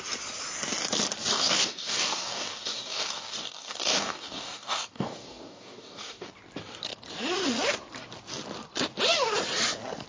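The PVC cover bag of a vehicle side awning being unzipped and handled: a series of short zipper rasps, with stiff plastic crinkling and scraping.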